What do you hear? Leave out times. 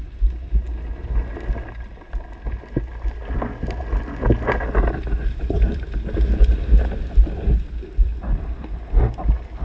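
Muffled underwater sound through an action camera's waterproof housing.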